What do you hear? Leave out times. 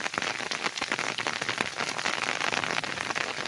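Heavy rain pouring steadily, a dense, even hiss of drops that holds without let-up.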